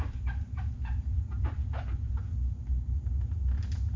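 Applicator pad rubbing polish and wax onto a white toolbox drawer front, squeaking in short quick chirps that thin out after about two and a half seconds, over a steady low hum. A brief hiss comes near the end.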